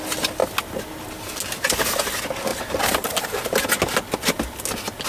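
Cardboard packaging box being handled: an irregular string of crinkles, taps and scrapes as paper and card are pushed into it.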